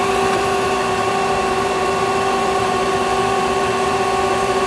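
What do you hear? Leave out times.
Citizen L32 CNC Swiss-type lathe running: a steady machine whine made of several fixed tones over a hum.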